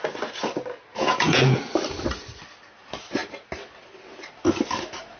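Stiff cardboard perfume box and its folded card insert being handled: a string of light taps, scrapes and rustles of card, loudest about one and a half seconds in, with a sharp tap near the end.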